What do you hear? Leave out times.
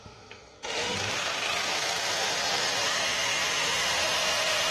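Hammer drill with a 6mm masonry bit boring into a plastered brick wall, with a vacuum extractor hose held at the hole. Two runs.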